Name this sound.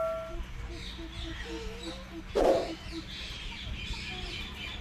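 metal clang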